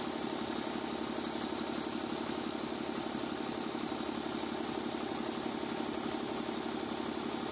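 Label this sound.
diesel engine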